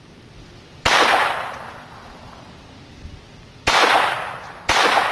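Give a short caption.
Six handgun shots fired at an uneven pace, each ringing off in a short echo.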